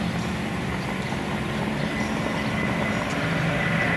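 Lockheed L-1049 Super Constellation's four Wright R-3350 radial piston engines droning steadily as the airliner approaches low over the runway with its gear down. The drone grows gradually louder as it comes closer.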